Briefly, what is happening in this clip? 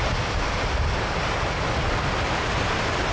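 Waves washing on the shore mixed with wind, a steady noisy wash that swells and eases.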